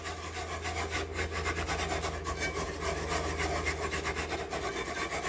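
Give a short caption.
Wire whisk scraping rapidly round a cast-iron skillet as it stirs thickening gravy.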